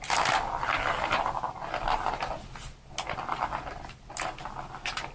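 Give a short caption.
A cat batting the ball around a Catit Senses Super Roller Circuit: the ball rattling and rolling in the plastic track in uneven bursts, with taps and scuffs on the track between short pauses.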